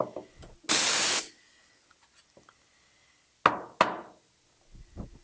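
Bezzera dual-boiler espresso machine's steam wand purged after frothing: a short, loud hiss of steam lasting about half a second, starting about half a second in. Two sharp knocks follow near the middle, then a few duller thumps near the end.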